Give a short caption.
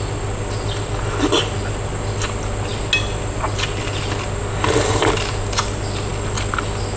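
Eating sounds: a spoon and fork clinking against a plate now and then.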